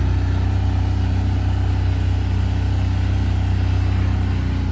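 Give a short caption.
ATV engine running steadily under way.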